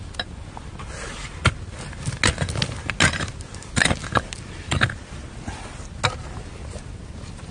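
A hand tool knocking and scraping in stony soil inside a planting pit: about seven short, sharp strikes, irregularly spaced, starting about one and a half seconds in.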